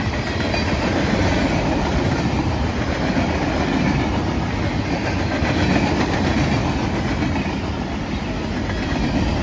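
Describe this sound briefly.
Freight train cars, covered hoppers and gondolas, rolling past on the track: a steady rumble and clatter of wheels and car bodies.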